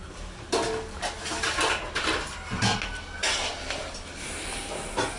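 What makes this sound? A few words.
handling noise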